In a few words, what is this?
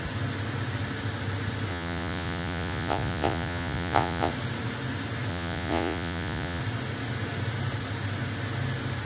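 spoon on pan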